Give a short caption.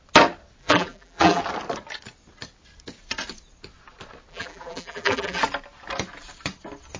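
Hollow green bamboo poles clacking and knocking against each other as they are handled and stacked.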